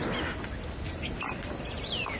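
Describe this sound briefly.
Small wild birds chirping and calling in short, high notes scattered through.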